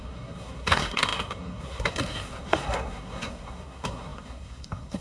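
Plastic DVD cases being handled, one set down against a stack of cases: a few scattered light clacks and rustles.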